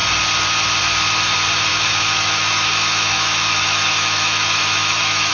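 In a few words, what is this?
heat gun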